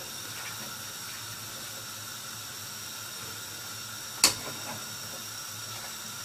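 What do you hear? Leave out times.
Water boiling steadily in a pan while par-boiled rice is scooped out of it with a metal skimmer. There are two sharp metal knocks.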